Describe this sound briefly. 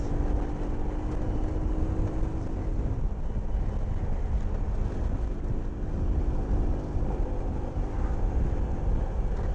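Wind rushing over the action camera's microphone on a moving motorcycle, a heavy steady rumble over the engine and road noise.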